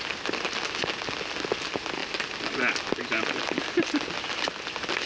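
Heavy rain falling on a tarp shelter overhead, a steady patter with many sharp, irregular drop taps.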